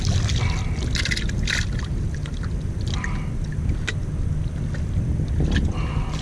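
Wind rumbling steadily on the microphone, with short splashes and knocks from a floating plastic live-bait bucket being handled at the boat's edge, including a sharp click about four seconds in.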